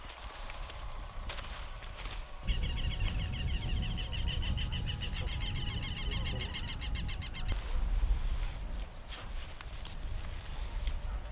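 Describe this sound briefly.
Heads of lettuce being cut and handled by hand in a vegetable field: scattered snaps, clicks and leaf rustles over a low rumble.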